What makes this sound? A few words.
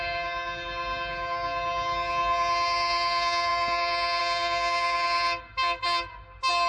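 train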